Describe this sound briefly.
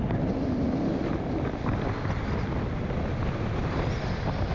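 Wind buffeting the microphone of a camera mounted on the outside of a moving car, over steady road and tyre noise.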